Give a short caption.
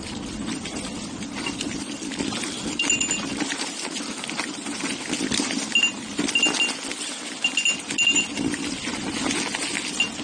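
A small metal bell on a bicycle jingling irregularly, shaken by the bumps of riding a rough dirt track. Short clinks come in clusters, with scattered knocks and a steady low hum of the ride underneath.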